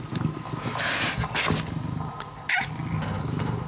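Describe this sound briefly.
Domestic cat purring close to the microphone, a steady low rumble throughout, with short sharp clicks now and then.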